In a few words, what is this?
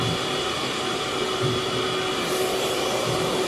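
vacuum cleaner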